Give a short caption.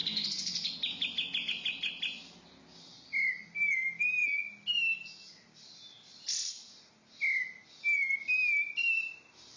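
A caged kapas tembak bulbul singing persistently.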